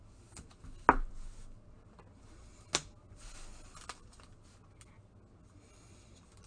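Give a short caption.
Trading cards and packs being handled on a table: soft rustling broken by three sharp snaps or taps.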